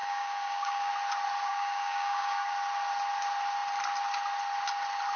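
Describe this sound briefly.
Light clicks and taps of small tools and plastic parts being handled while a drone's top cover is unscrewed, over a steady high-pitched whine.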